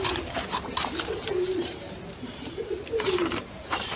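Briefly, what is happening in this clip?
A pigeon cooing.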